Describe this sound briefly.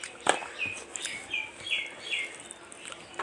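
Chewing, with sharp mouth clicks and smacks. A bird chirps a quick run of short, repeated high notes in the background mid-way.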